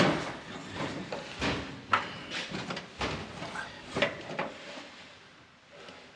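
Irregular knocks and clunks from hands-on work in and around the cab and engine bay of a 1956 Dodge Power Wagon, the loudest just after the start, with some low talk. The sounds die down near the end.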